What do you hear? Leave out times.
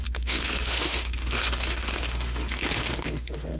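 Clear cellophane gift wrap crinkling and crackling irregularly as it is handled.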